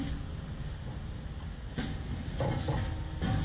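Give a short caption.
Several knocks and clunks of steel being handled as a large steel silencer shell is worked on.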